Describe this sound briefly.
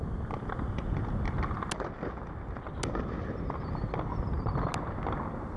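Aerial fireworks display: five sharp, loud cracks of shells bursting over many smaller pops and crackles, with a steady low rumble beneath.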